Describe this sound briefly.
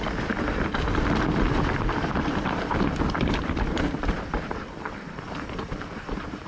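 Electric mountain bike riding over a rough rocky trail: tyres rolling on stones with frequent sharp knocks and rattles from the bike, and wind rushing over the microphone.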